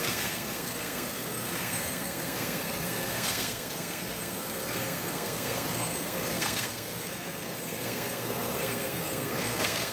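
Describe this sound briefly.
Polyethylene bag-making line running with a steady, loud machine din.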